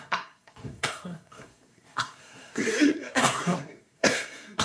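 A person coughing and spluttering in repeated short bursts while trying to swallow a thick, lumpy mixture of flour and Coke.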